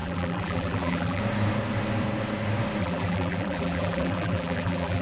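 Steady machine drone of a commercial restaurant kitchen, a continuous hum with a few held tones underneath.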